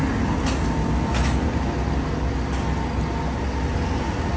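Steady low rumble of road traffic, vehicle engines running along the street, with a faint steady hum and a couple of faint ticks.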